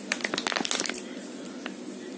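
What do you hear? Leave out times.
Plastic mayonnaise packet crinkling as it is handled and squeezed out over grated potato.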